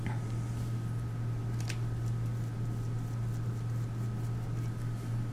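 A steady low hum, with a couple of light clicks and faint brushing as a flat paintbrush dabs acrylic paint through a plastic bubble stencil on paper.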